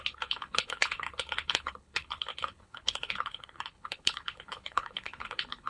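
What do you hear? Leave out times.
Fast, continuous typing on a CandyBar Premium R2 mechanical keyboard with Banana Splits linear switches, lubed with Krytox 205g0 and filmed, Infinikey keycaps and shelf-liner dampening, set on a deskmat.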